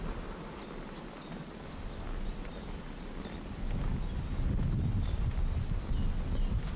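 Appaloosa horse walking over grass, its steps and movement heard as a low, uneven rumble that grows louder about halfway through. A small bird chirps repeatedly in the first half.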